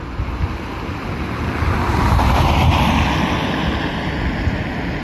Soundscapes > Urban
auto20 copy
car, traffic